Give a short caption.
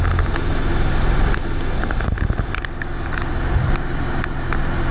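Light aircraft's engine and propeller droning steadily, heard from inside the cabin.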